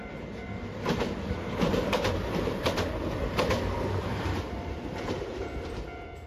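A Hiroshima Electric Railway 5200-series Green Mover APEX articulated low-floor tram passing close by. Its running noise swells and fades again, and its wheels make a run of sharp clacks over the rail joints.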